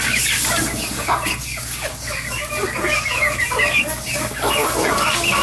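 Several chickens clucking in many short, overlapping calls, over a steady low hum.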